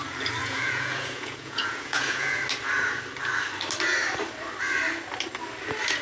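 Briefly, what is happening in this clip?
Crows cawing over and over, faint, with a few sharp clicks in between.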